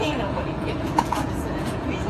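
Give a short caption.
Steady low rumble of a moving passenger train heard from inside the car.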